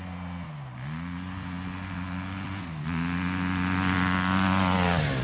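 KTM 450 quad's single-cylinder four-stroke engine pulling hard under acceleration, its pitch dipping and climbing again twice as it shifts up a gear. It grows louder as the quad nears, then the throttle is let off near the end.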